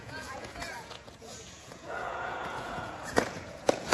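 Foam sword strikes: sharp slaps as the padded swords hit, once at the start and twice close together near the end, the loudest sounds here. Voices carry through the big hall in between.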